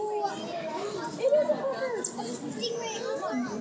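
Many children's voices chattering and calling out at once, overlapping in a crowd, with one louder call about one and a half seconds in.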